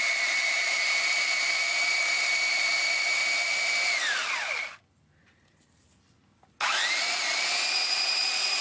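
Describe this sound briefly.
Belt sander running with a steady high whine while steel held in locking pliers is ground against its moving belt.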